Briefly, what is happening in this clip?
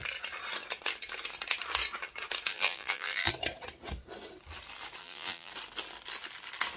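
Handling a Funko Soda can and the black plastic bag that holds the figure: the plastic crinkles and rustles, with many sharp clicks and clinks and a few dull knocks against the can and table.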